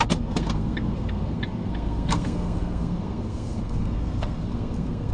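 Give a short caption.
Car engine and road rumble heard from inside the cabin while driving through a roundabout.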